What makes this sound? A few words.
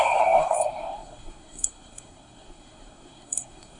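sigh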